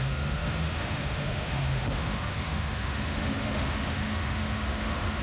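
Forklift engine running steadily under a continuous hiss as it works a heavy load into a box truck, with a light knock about one and a half seconds in and another near the end.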